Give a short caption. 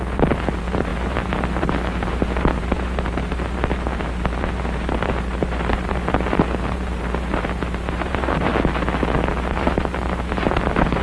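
Worn old film soundtrack noise: a steady low hum under a hiss, with frequent crackles and pops throughout.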